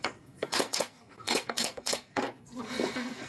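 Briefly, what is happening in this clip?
Woodworking power tools and knocks on wood.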